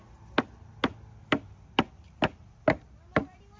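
A hammer striking the wooden boards of a raised garden bed frame as it is assembled: about nine even, sharp blows, roughly two a second.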